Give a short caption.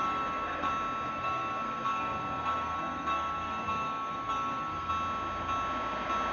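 Level-crossing warning bells ringing with a steady pulse while a Metrovalencia electric train pulls away with a falling motor whine.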